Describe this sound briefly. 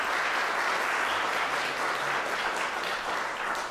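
Audience applauding steadily, a dense sustained clapping.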